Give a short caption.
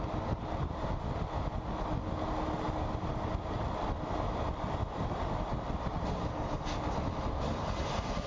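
Volvo FMX 460's 13-litre diesel engine running through a straight-piped exhaust with no silencer while the truck drives on the road, heard at the exhaust stack along with wind and road noise.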